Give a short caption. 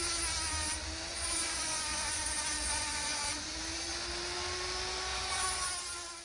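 Electric buffing wheel running with a steady motor whine while metal coffee-grinder parts are polished against the cloth wheel.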